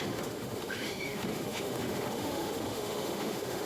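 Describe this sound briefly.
Kiddie jeep track ride's cars rumbling along their rail track, a steady noisy running sound that slowly fades as the cars move away.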